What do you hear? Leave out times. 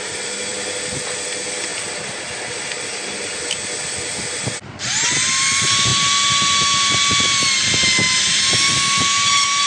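Ronix compact trim router running at a steady high whine.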